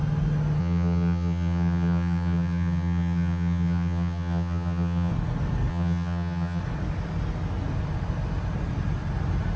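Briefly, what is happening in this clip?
1998 Suzuki Carry kei truck's small three-cylinder engine running at a steady cruise of about 75 km/h, heard from inside the cab as a constant drone with road and tyre noise.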